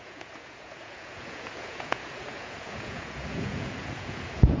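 Muddy floodwater rushing in a swollen creek, with wind buffeting the microphone as a low rumble in the second half. Two sharp knocks near the end are the loudest sounds.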